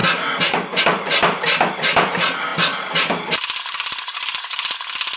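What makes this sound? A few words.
power hammer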